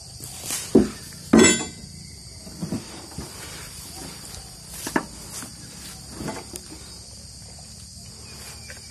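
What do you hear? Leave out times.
Steady high-pitched drone of insects, with scattered footsteps and rustles in the undergrowth.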